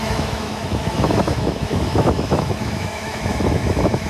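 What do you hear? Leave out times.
A train passing close by.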